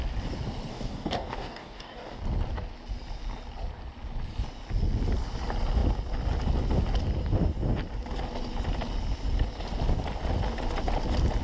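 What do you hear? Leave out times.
Wind buffeting the microphone of a helmet-mounted camera on a full-suspension mountain bike riding fast down a dirt trail, with the rumble and rattle of the bike over the ground and short sharp knocks as it hits bumps.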